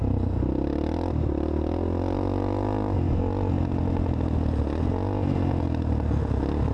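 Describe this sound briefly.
Three-wheeled ATC's engine running hard, heard close up from on board: the pitch climbs as it accelerates and drops sharply when the throttle is eased or the gear changes, several times.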